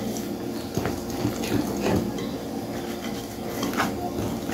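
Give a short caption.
Wire whisk stirring thick cornmeal cake batter in a glass bowl.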